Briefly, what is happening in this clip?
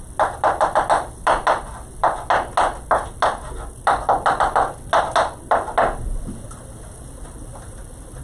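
Chalk writing on a chalkboard.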